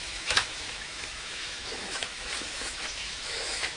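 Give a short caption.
Someone eating a fried pastry.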